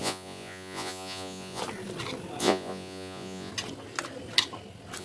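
Chunks of tapioca (cassava) dropped one at a time into a steel pot of boiling water, each landing as a short, sharp splash, about eight in all at uneven intervals, the loudest about halfway through.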